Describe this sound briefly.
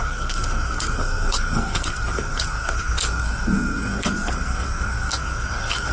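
Close-miked eating sounds.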